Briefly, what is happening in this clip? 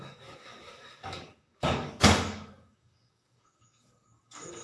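Motorcycle seat being set back on and pressed down into its latch: some handling noise.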